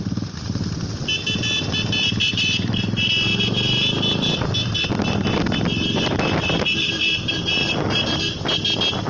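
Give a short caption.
Royal Enfield motorcycles riding in a group, engines running steadily.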